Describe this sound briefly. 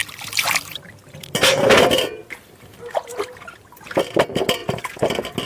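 Garden hose with a spray nozzle running water into a plastic basin of plums.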